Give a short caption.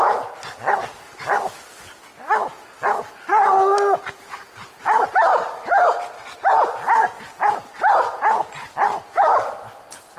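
Coonhounds tree-barking at a treed raccoon.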